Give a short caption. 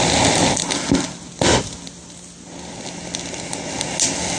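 Exposed 28 AWG coil of a rebuildable atomizer being fired on a mechanical mod: scattered metallic clicks and short hissing bursts.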